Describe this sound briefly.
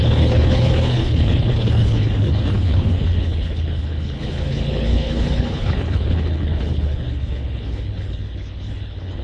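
Motorcycle engine running under load, its pitch rising and dropping again and again as it accelerates and shifts gears.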